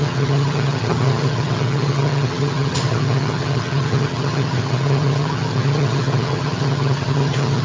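Steady hum of a commercial kitchen exhaust hood fan, with one faint click about two and a half seconds in.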